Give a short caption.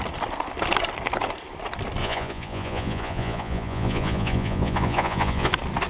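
Mountain bike rattling and clattering down a rough, stony dirt singletrack, heard from on the bike: a steady crunch of tyres on dirt and loose stones, with many sharp clacks as the bike jolts over the bumps.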